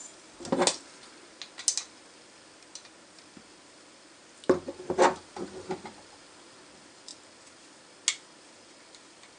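Small model-kit frame parts and a screwdriver clicking and clattering against each other as they are handled and a screw is set into the frame rail. The clicks come in short clusters with pauses between, the loudest about half a second in and again around four and a half to five and a half seconds in, and a single tick near the end.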